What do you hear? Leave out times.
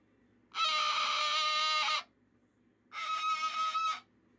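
Moluccan cockatoo screeching its imitation of a dial-up modem: harsh hissing bursts over a steady high tone.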